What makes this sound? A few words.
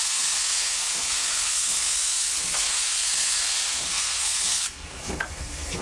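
steam locomotive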